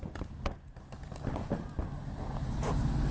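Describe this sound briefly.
Paintball markers firing: sharp pops at irregular intervals, some in quick clusters, over a low rumble of wind and handling noise on the gun-mounted camera.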